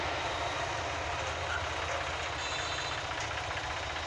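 Farm tractor's diesel engine running steadily, a dense mechanical rumble.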